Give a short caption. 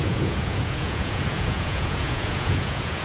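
Heavy thunderstorm downpour, the rain pouring steadily.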